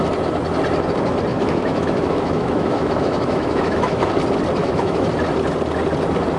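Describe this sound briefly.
Car engine droning steadily with tyre and road noise, heard from inside the cabin as the car climbs a steep road.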